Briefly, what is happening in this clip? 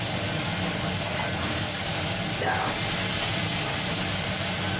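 Kitchen faucet running in a steady hiss.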